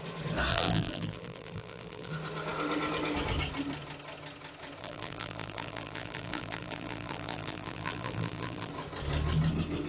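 1956 Chevrolet 150's engine idling steadily, with a short sharp noise about half a second in and the low rumble growing louder near the end.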